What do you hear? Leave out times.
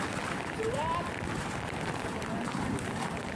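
Horse cantering a jumping course, its hoofbeats falling as a run of short thuds on the wet arena footing, over steady wind noise on the microphone.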